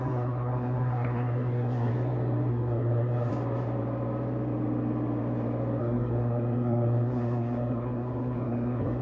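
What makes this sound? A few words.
motorcycle engine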